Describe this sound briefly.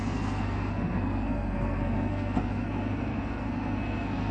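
JCB 3DX backhoe loader's diesel engine running steadily under work, with a low steady hum.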